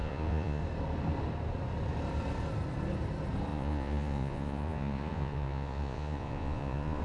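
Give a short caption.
A steady low engine drone with no clear start or stop.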